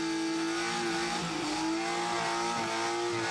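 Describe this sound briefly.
Car engine held at high revs during a burnout, its pitch wavering slightly over a steady hiss from the spinning tyres.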